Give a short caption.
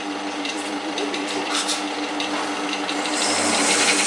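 Workshop power tools working wood.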